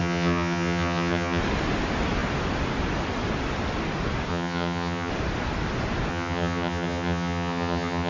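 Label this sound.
rain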